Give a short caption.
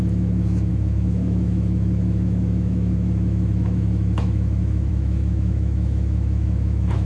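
A straight-piped Infiniti M37x's 3.7-litre V6, with catless downpipes and the muffler and resonators deleted, idling steadily.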